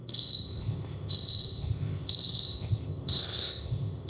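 Senko SGT-P hydrogen sulphide gas detector in alarm: a high beep about once a second, each beep lasting over half a second, with the vibration motor's low buzz between the beeps. Test gas from the calibration cap has pushed the H2S reading past the alarm set point.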